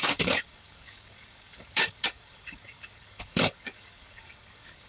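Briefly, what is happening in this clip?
A few sharp knocks and clinks as the glass lid comes off a black wok and is set down.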